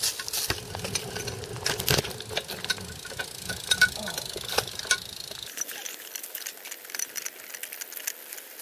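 BMX bike rattling and clicking as it is walked along on its back wheel. A low rumble stops about five and a half seconds in, leaving only scattered ticks and clicks.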